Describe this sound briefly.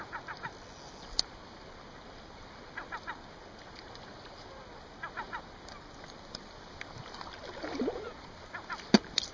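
Gulls calling: short groups of rapid, harsh notes repeat now and then.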